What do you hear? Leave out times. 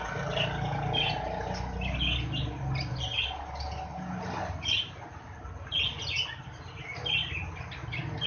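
Exhibition budgerigars chirping and squawking in many short, sharp calls.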